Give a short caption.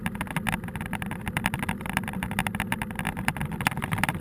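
Mountain bike ridden over rough ground, heard through a camera mounted on the bike: a dense, irregular clatter of clicks and knocks from the bike and camera mount over a steady low rumble of wind and tyres.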